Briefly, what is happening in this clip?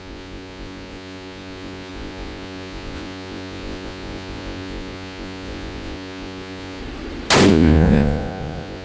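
A single unsuppressed supersonic 300 Blackout shot fired from a six-inch-barrel rifle.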